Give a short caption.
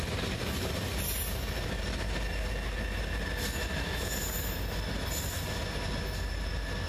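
Norfolk Southern freight train of open-top coal hopper cars rolling past, with steady wheel-and-rail rumble and clatter and faint wheel squeal.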